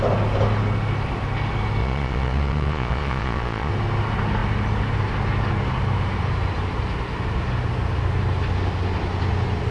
Ta'Zuta quarry, Dingli, Is-Siġġiewi, Malta - quarry ambience
Ta'Zuta quarry, operates a ready mixed concrete batching plant and a hot asphalt batching plant, ambience from above
(SD702, DPA4060)